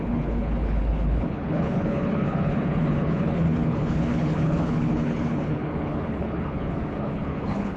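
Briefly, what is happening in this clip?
Mercedes-Benz O405G articulated city bus's diesel engine running as the bus drives, its note rising and falling several times as it pulls and eases off.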